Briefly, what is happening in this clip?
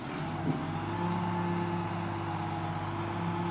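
1999 Crane Carrier garbage truck with an Impac CSL body: two short hisses of air from the air brakes.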